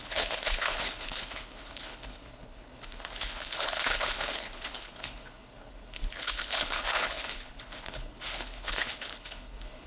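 Foil wrapper of a 2015 Bowman baseball card pack crinkling as it is torn open and handled, in four bursts of rustling with short pauses between.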